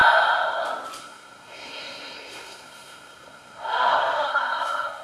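A woman's deep audible breaths as she moves through yoga poses in time with her breathing: two loud breaths of about a second each, one at the start and one about three and a half seconds in, with a fainter breath between them.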